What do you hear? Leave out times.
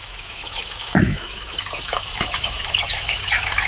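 Water running full blast from an outdoor well spigot and splashing onto grass, a steady hiss that grows slowly louder.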